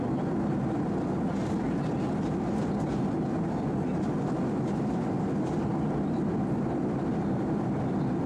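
Steady cabin noise inside a Boeing 737 airliner in flight: jet engines and rushing air blended into one even, deep rumble.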